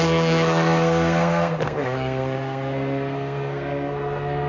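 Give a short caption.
Rally car driving past at speed. The engine note holds steady as it grows louder, with a loud rush of tyre noise on the loose stage surface at the peak.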